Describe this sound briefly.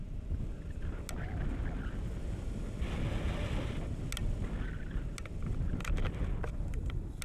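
Wind rushing and buffeting on a handheld action camera's microphone in paragliding flight.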